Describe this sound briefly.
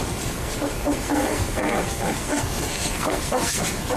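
Two-week-old Labrador retriever puppies squeaking and whimpering in a run of short, high calls.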